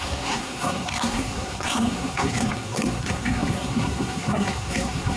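Calves drinking milk from plastic buckets, with irregular wet slurps and gulps. The loudest of them comes about four and a half seconds in.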